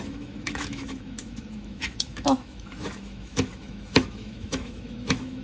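Kitchen knife chopping blanched spinach on a plastic cutting board: sharp knocks of the blade against the board, about two a second and unevenly spaced, over a faint steady low hum.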